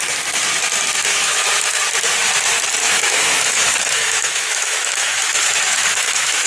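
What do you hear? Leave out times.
N-gauge model train running on plastic track: a dense, steady clicking rattle of the small wheels over rail joints.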